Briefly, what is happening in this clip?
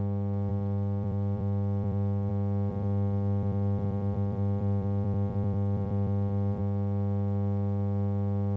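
Steady electrical hum, a low buzz with a ladder of even overtones that never changes in pitch or level. It is the only sound on an otherwise empty newsreel soundtrack.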